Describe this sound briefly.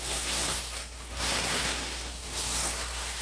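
Packaging rustling and crinkling in irregular surges as items are worked out of it by hand.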